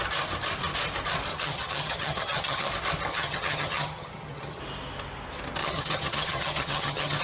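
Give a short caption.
Peeled bottle gourd rubbed down a stainless-steel box grater in quick, even rasping strokes, shredding the flesh.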